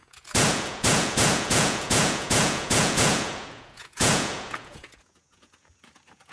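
Gunshots: a quick run of about eight shots, two or three a second, then one more after a pause of about a second. Each shot rings on and fades.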